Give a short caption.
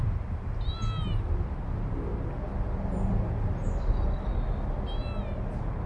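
Kitten meowing.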